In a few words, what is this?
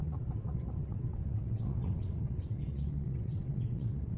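rooster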